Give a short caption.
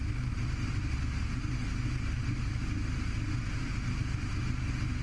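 Light single-engine aircraft's piston engine and propeller running steadily in flight, heard from a camera mounted under the wing, with airflow rushing over the microphone.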